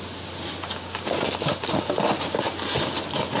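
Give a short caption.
A mailed package being opened by hand.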